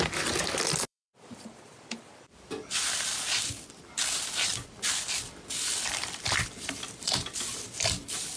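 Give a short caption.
Slime being kneaded and squeezed by hand: dense wet crackling and sharp clicks from trapped air popping.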